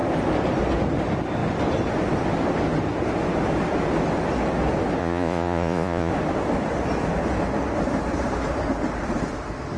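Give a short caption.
Metro-North electric passenger train crossing a steel-truss railroad bridge.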